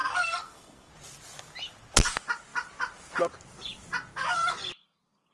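A single shot from a .177 Walther Rotex RM8 air rifle about two seconds in, a sharp crack. Chickens cluck repeatedly around it, and everything cuts off abruptly about a second before the end.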